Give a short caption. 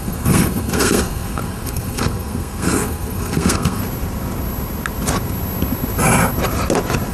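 Pencil strokes along the edge of a plastic set square on drawing paper, with the set square sliding and being set down: a series of short scrapes and light taps.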